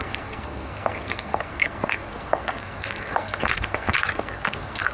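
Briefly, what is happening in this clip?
Close-miked chewing of juicy grilled marinated mutton eaten by hand: many short, irregular mouth clicks and smacks as the meat is bitten and chewed.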